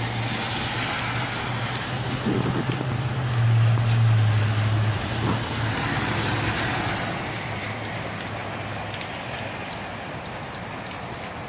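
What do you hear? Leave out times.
Moderate rain falling steadily, a constant hiss with scattered drips and ticks.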